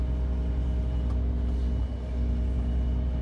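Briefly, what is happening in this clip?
Large diesel farm tractor engine running steadily under load while it pulls a drainage-tile plow through the soil. There is a constant low drone, with a few light clicks and knocks scattered through it.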